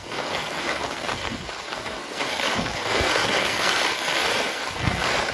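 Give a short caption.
Heavy rain with strong gusty wind, a steady hiss broken by occasional low thuds.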